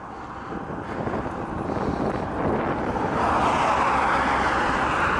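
Highway traffic noise from cars driving past in the lane alongside, with wind on the microphone; the noise grows louder about three seconds in.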